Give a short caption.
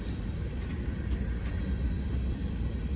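Covered hopper cars of a grain train rolling past at close range: a steady rumble of steel wheels on the rails.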